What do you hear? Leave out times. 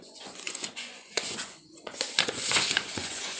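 Sheets of drawing paper being handled and pulled away, rustling and crinkling in two long stretches with sharp crackles.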